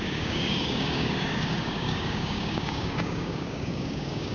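Street traffic: a car driving past and motorbike engines running, a steady low engine rumble with a few faint clicks in the middle.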